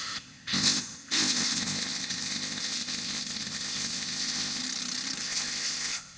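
Pneumatic impact wrench on a rusted frame bolt. It gives a few short bursts, then runs steadily for about five seconds and stops near the end, rounding off the bolt head.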